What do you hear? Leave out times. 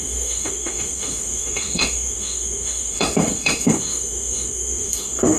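Spoon and small bowl clinking and knocking against each other and the bamboo tube as ghee is spooned in.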